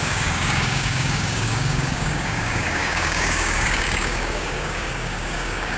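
Street traffic: engines of passing vehicles, a motorcycle tricycle and an SUV among them, over a steady low engine rumble. The sound swells as each vehicle goes by, about half a second in, around the middle and again near the end.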